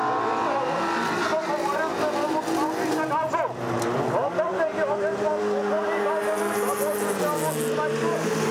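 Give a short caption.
Folkrace cars' engines running hard around the track, their notes rising and falling as they shift and slow, with a loudspeaker announcer talking over them.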